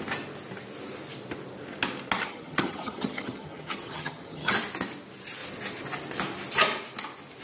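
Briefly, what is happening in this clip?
Cardboard box and its packaging being handled during unpacking: irregular scraping, rustling and knocking as flaps are opened and foam and plastic-wrapped parts are pulled out.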